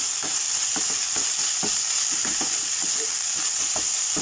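Ground beef, onion and carrot sizzling in hot oil in a frying pan as they are stirred, with a steady sizzle and the stirring utensil scraping and knocking against the pan about twice a second, one knock louder near the end.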